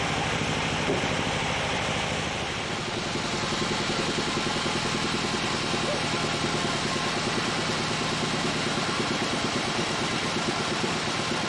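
Large vertical band sawmill running steadily between cuts: its drive engine drones with an even, rapid throb while the blade runs.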